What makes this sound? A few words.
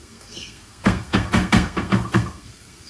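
dishes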